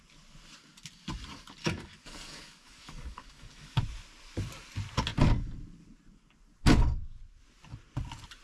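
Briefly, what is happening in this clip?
Thumps, knocks and rustling of someone climbing into a small camper and moving about.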